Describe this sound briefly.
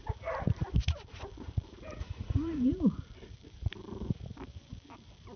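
Young puppies whimpering and squeaking in short, scattered cries.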